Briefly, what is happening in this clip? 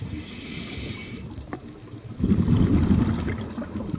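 Underwater sound of a scuba diver breathing through a regulator.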